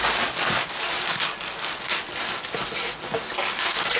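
Clear plastic wrapping crinkling and polystyrene packing peanuts rustling as hands dig into a cardboard box, in a run of irregular crackly bursts.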